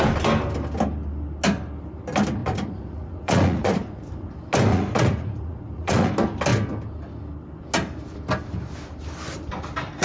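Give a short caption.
Irregular metal knocks, clanks and rattles from the sheet-metal cabinet and parts of a 1974 Whirlpool belt-drive washer being handled while it is taken apart for scrap.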